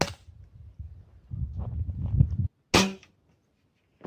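Two sharp shots from a small pellet gun, about three seconds apart, with a low rumble between them.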